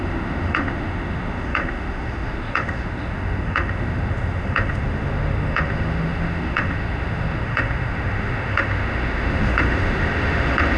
Kijkduin, Laan van Meerdervoort, red light on a huge boulevard.
Den Haag, Netherlands, 30 March, 11:30